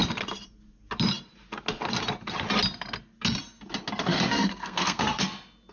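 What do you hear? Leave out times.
Steel plate offcuts clanking and scraping against each other as a hand rummages through a drawer of scrap metal, in several short bursts with brief pauses.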